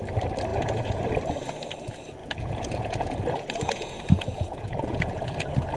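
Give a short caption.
Muffled underwater rushing and sloshing of water around a submerged action camera's waterproof housing.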